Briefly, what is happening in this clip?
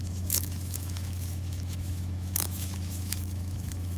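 Dill stems snapping and tearing as they are picked by hand, with light crunching of sandy soil underfoot.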